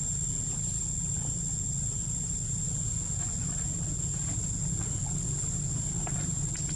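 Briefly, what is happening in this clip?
Insects droning steadily with one continuous high-pitched whine, over a low steady rumble.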